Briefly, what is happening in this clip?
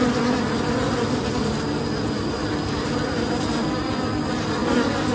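Honeybees buzzing at a hive entrance as foragers fly in and out: a steady hum of several overlapping pitches from many beating wings.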